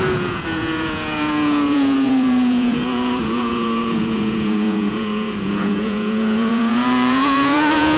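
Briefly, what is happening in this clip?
BMW S1000RR superbike's inline-four engine at race pace.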